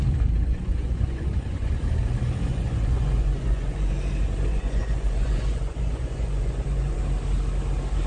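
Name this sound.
engine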